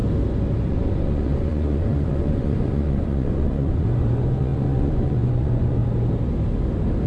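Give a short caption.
Light sport airplane's propeller engine running, heard from the cockpit.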